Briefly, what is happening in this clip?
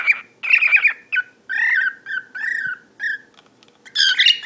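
Cockatiel purring, a near-continuous run of short chattering calls.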